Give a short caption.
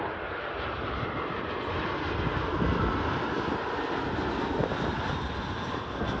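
Airbus A320-232 on landing approach with its gear down, passing low overhead on its twin IAE V2500 turbofans.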